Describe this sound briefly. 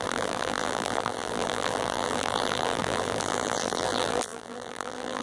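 A honeybee swarm buzzing steadily as its cluster is handled on a cut conifer branch and lowered into a hive box.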